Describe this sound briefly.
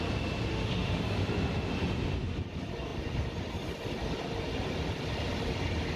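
Metro train running, with a continuous rumble and rattle from its wheels on the track.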